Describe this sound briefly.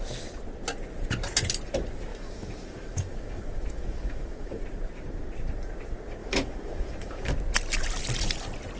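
Steady low rush of wind and water around a small open fishing boat drifting at sea, with scattered sharp clicks and knocks.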